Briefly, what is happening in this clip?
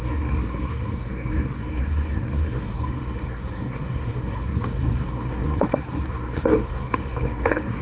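A steady chorus of night insects trilling high.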